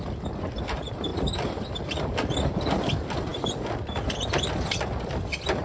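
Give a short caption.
Strong wind buffeting the microphone over water rushing and splashing against a sailing yacht's hull, with many short knocks and slaps throughout.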